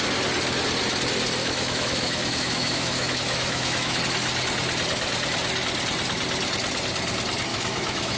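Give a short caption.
Small single-cylinder diesel engine running steadily, belt-driving a chaff cutter's rotor.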